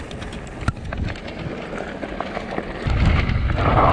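Mountain bike rolling down a dry dirt and gravel singletrack, heard from a helmet camera: tyres crunching over the trail with clicks and rattles from the bike, and a low rumble that gets much louder about three seconds in.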